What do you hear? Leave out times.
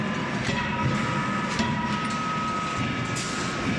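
Loud, steady din of forge machinery around a CNC hydraulic die forging hammer, with a whine that comes and goes and scattered metallic clanks as hot billets are handled at the dies.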